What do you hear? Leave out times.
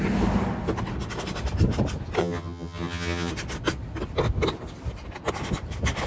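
A hand wrench turning bolts through the wall of a plastic motorcycle top box: irregular clicks and scraping of metal against plastic.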